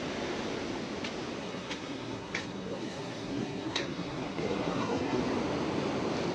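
Ocean surf washing and breaking below the pier, a steady rushing noise, with a few light clicks about a half to three and a half seconds in.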